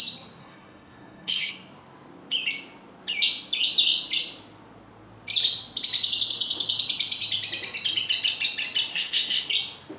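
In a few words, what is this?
lovebird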